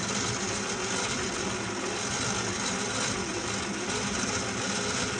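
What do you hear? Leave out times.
Merkur metal construction-set model of a single-cylinder diesel engine running, its steel rocker arms, valve springs, pushrods and gears making a continuous rapid metallic clatter that stays steady throughout.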